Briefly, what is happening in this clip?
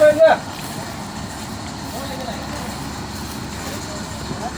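A railway breakdown crane's diesel engine running steadily, with men's voices calling out over it.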